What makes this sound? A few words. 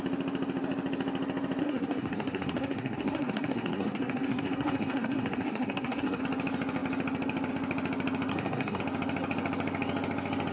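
engine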